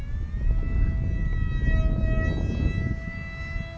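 Scratch-built F-18 RC jet's electric motor whining in flight, a high steady whine that rises in pitch for the first half second and then holds. Under it is a low rumble of wind on the microphone.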